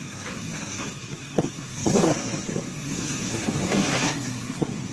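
Land Rover engine running steadily at low revs, with irregular knocks and scraping noises over it, loudest about two seconds in and again around four seconds.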